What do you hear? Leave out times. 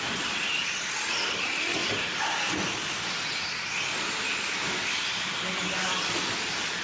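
Electric motors of 4x4 short course RC trucks (Tekno SCT410 class) whining, the pitch rising and falling as they accelerate and slow, over a steady hiss of tyres on dirt.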